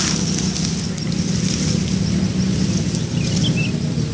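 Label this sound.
grass rustling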